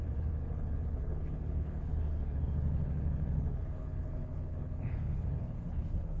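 Diesel lorry engine idling with a steady low hum, and a sharp click near the end.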